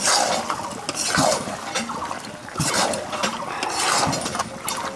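A spatula stirring turtle meat and potatoes in thick gravy in a metal karahi, scraping and clinking against the pan in irregular strokes, keeping the curry from catching on the bottom.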